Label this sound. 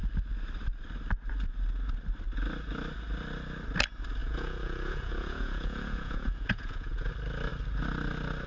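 dirt bike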